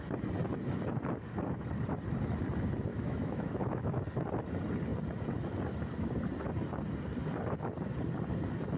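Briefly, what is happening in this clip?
Wind rushing over the microphone of a phone carried on a moving motorcycle, mixed with the motorcycle's engine and road noise, loud and steady throughout.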